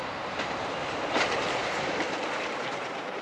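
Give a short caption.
Steam-hauled passenger train passing close by at speed.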